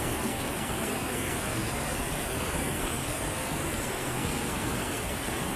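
The Rhine Falls: river water plunging over rock and churning in the basin below, a steady, unbroken rushing noise.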